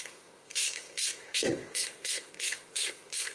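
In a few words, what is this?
screwdriver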